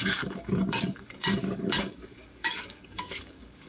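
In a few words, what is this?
stirring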